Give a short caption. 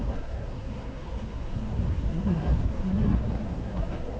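Tram running along street track, heard from inside the car.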